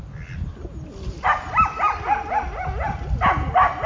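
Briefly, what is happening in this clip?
Dog barking in repeated bouts of quick barks, with short pauses between the bouts.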